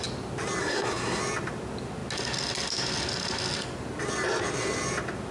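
Brother label maker printing and feeding its label tape out of the slot, its motor whirring in several short bursts with brief pauses between them.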